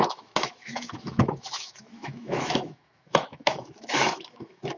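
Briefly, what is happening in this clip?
Cardboard trading-card box and its wrapping being handled and torn open: a rapid, irregular run of rustling, crinkling and scraping.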